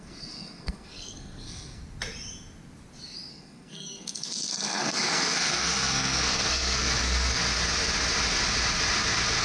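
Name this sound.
belt grinder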